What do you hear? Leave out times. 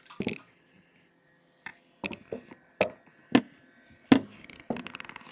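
Handling noise.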